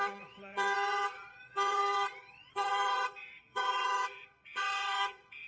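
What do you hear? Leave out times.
Viper 5706V car alarm going off on a Chevrolet Silverado pickup, set off by opening the door while it was armed.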